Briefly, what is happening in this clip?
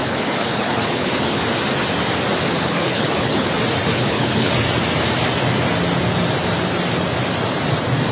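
Flash-flooded river, fast muddy floodwater rushing past in a loud, steady noise.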